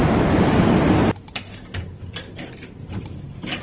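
Loud, even rushing noise of a busy station hall, which cuts off suddenly about a second in. What follows is a quiet corridor where a hotel room door's lock and handle give several sharp clicks and taps.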